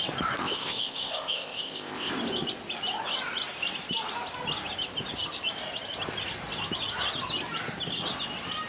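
A group of young chickens peeping constantly, many quick high chirps overlapping one another.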